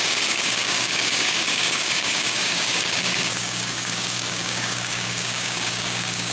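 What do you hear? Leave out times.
Thin potato slices frying in hot oil for homemade potato chips.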